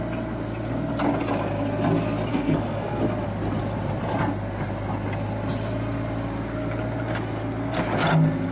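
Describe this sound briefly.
Xiniu wheeled excavator running steadily with a wavering whine as it digs, its steel bucket scooping and scraping soil. Scattered sharp knocks and clunks come from the bucket and arm.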